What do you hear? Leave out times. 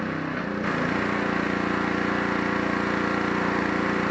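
Gas-engine pressure washer running steadily with a high hiss.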